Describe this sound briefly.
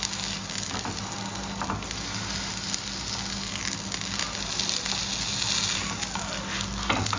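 Paneer paratha sizzling in ghee on a hot flat pan.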